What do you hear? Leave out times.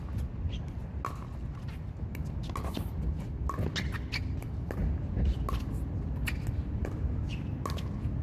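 A doubles pickleball rally.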